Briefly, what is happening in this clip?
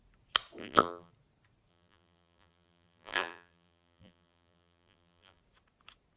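Hand-played slime.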